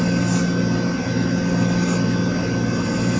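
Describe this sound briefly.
A steady low hum with a faint hiss, even throughout, with no distinct strokes or knocks standing out.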